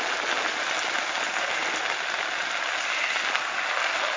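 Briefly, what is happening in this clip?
Chicken pieces sizzling and bubbling steadily in a stainless steel pot of soy-sauce adobo sauce as it simmers down.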